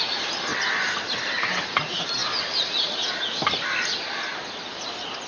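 Birds calling, with fowl clucking among them, over soft wet squishing from a hand mashing boiled potato and jackfruit in a steel bowl of liquid, and a couple of light clicks.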